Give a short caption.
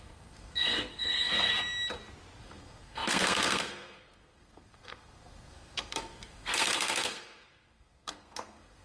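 Hand ratchet clicking in a series of short, rapid runs, with a faint high metallic ring in the first few, as fittings on the air cleaner are worked.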